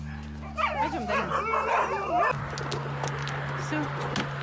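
A dog whining and yelping in a quick run of high, wavering cries for about two seconds, starting about a second in. A single sharp click near the end.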